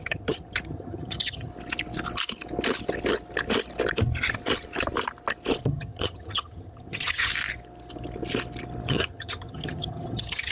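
Close-miked chewing of crunchy ridged potato chips, a dense run of sharp crackling crunches, with a softer stretch of tearing and biting into a soft-bread sandwich in the second half. A faint steady hum runs underneath.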